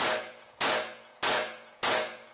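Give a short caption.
Glock 30 .45 ACP pistol fired unsuppressed.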